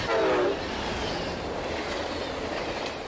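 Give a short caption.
Amtrak Crescent passenger train passing at speed. The locomotive's rumble opens it.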